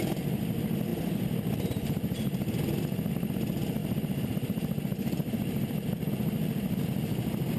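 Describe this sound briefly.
Go-kart engine running hard as the kart pulls away.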